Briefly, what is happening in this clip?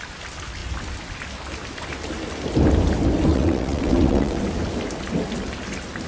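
Steady rain with thunder.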